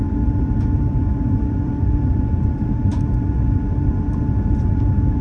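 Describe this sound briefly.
Steady cabin noise inside a jet airliner descending on approach: a deep, even rush of airflow and engine noise with a constant hum tone over it.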